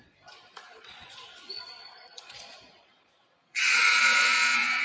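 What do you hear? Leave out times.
Gymnasium scoreboard horn.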